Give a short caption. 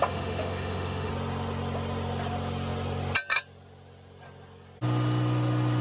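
A metal-cutting band saw running through a steel bar, a steady machine sound. After a short break, electric arc welding crackles irregularly over a steady hum.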